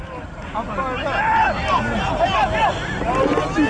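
Several voices shouting over one another around a rugby ruck, with wind rumbling on the microphone.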